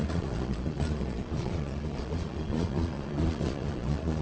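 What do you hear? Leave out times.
LHB passenger coaches rolling past as the express pulls out of the station: a steady rumble of steel wheels on rails with clicks at the rail joints.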